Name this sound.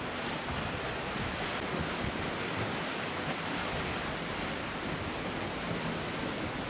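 wind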